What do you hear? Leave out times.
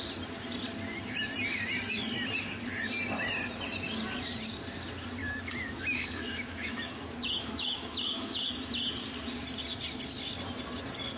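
Songbirds chirping and singing in short, varied phrases that come and go throughout, over a steady low hum.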